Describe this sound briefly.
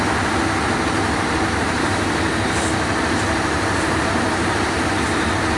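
Steady running noise of a Bangladesh Railway InterCity passenger train moving along the tracks, a continuous rumble with an engine-like drone.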